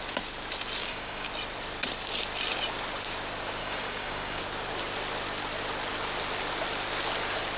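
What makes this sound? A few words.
planting bar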